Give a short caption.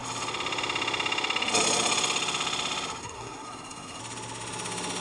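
A wood lathe runs with a steady hum while a gouge cuts a spinning wet-wood bowl blank, in repeated bursts of cutting noise as shavings come off.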